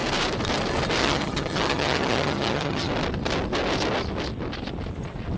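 Falcon 9 first stage's nine Merlin 1D engines during ascent: a continuous rumbling noise full of rapid crackle, growing slightly fainter near the end.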